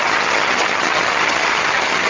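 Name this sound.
applause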